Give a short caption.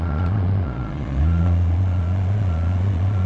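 Heavy construction-machine diesel engine running with a deep steady drone.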